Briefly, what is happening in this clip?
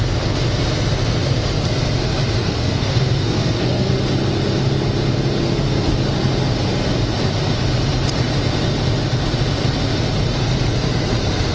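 Dodge Charger 3.5-litre V6 heard from inside the cabin while cruising: steady engine drone under road and wind noise.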